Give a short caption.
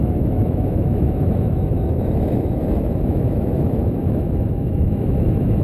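Strong wind buffeting the camera microphone during paraglider flight: a steady, loud, low rushing.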